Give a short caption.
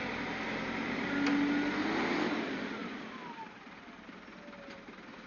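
JCB backhoe loader's diesel engine revving up under load as the backhoe arm works, with a whine that bends in pitch.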